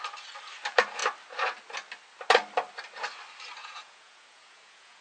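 Hands working at a snowblower's small petrol engine during an oil check: a quick run of clicks and scraping, with two sharp clicks about one and two and a half seconds in, stopping about four seconds in.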